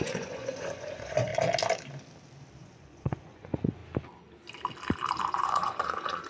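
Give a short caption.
Hot kahwa poured in a steady stream into a glass jug, the pitch rising as the jug fills. Before it, a soft hiss from the pot on the boil.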